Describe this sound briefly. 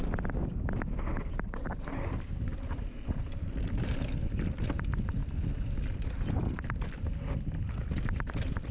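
Mountain bike riding down a rough trail: constant rattling and clattering of the bike and tyres over rocks and roots, under steady wind rumble on the microphone.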